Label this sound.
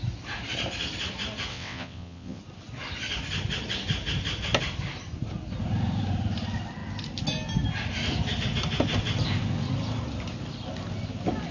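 birds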